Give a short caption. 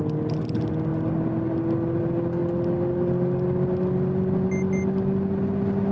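Abarth 500e electric hatchback driven flat out, heard from inside the cabin: the steady drone of its artificial engine-sound generator, several tones rising slowly in pitch as the car gathers speed, over tyre and road noise.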